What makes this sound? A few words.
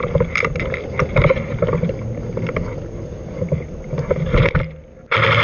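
airsoft gun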